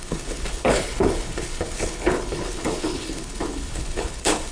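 Wooden knocks and rubbing as a thin guitar top board is turned over and set in a bench vise, followed near the end by two sharp metallic clicks as the vise's handle is turned to clamp it.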